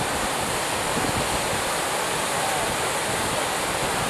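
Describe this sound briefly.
Sea surf breaking and washing over rocks at the shoreline, a steady rush of foaming water.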